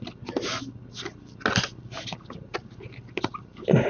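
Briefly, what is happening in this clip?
Stack of glossy trading cards being handled and sorted by hand: irregular soft clicks, taps and scrapes as cards are slid and flicked against one another.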